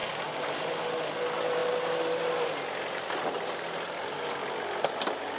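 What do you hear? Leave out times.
Compact forklift loader's engine running, with a steady whine that comes and goes as it works.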